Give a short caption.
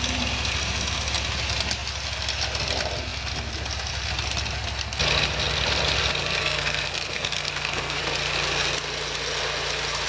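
Model train running on the layout: a steady low mechanical hum with a light hiss.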